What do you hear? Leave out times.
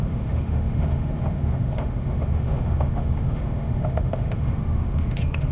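A stick scratching and clicking in the hinge holes of a model plane's vertical stabilizer as epoxy is worked in: a few faint ticks.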